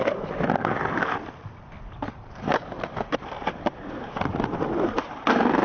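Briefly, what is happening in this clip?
Skateboard wheels rolling on concrete, with many sharp clacks of the board hitting the ground as flat-ground tricks are tried.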